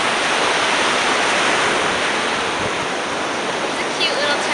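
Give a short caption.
Surf washing up a sandy beach: a steady rush of waves with no pause. Short bits of a girl's voice come through a few times.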